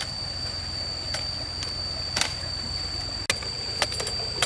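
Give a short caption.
Steady noise like running water, with scattered sharp clicks.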